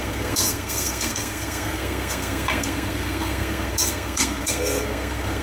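Steel slotted spoon scraping and clinking against a stainless steel kadai and a small steel bowl while fried cashews and raisins are scooped out of the ghee. It comes as a handful of separate sharp clinks a second or so apart.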